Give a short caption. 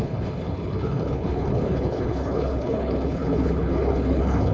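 Short-film soundtrack.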